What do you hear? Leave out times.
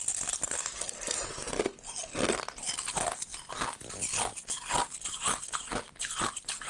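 Thin ice being bitten and chewed: a dense, irregular run of sharp crunches and crackles.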